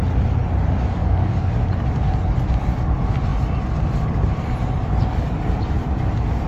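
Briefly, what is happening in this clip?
Steady low rumble of road traffic.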